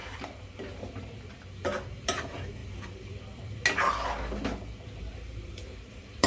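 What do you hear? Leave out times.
Spatula stirring chicken curry in a metal kadai, with irregular knocks and scrapes of the utensil against the pan over a steady low sizzle of the simmering gravy.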